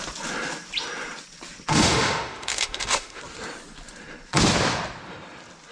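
Two rifle shots from an old Winchester .30-30 lever-action, about two and a half seconds apart, each with a fading echo, and a few quick metallic clicks between them as the lever is worked. A bird chirps briefly before the first shot.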